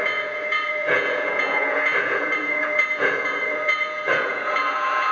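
Lionel Southern Pacific GS-2 O-scale model steam locomotive running slowly, its onboard sound system giving a steady steam hiss and hum with slow chuffs about once a second.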